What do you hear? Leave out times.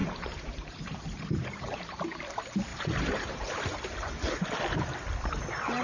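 Water lapping and sloshing against a wooden outrigger boat on calm water, with scattered soft knocks and splashes.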